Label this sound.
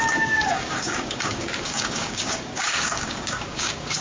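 rooster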